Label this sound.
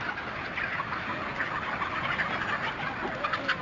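chicken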